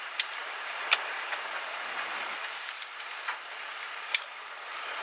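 Steady outdoor hiss of moving air, with about four sharp, irregular clicks scattered through it; the loudest click comes about four and a half seconds in.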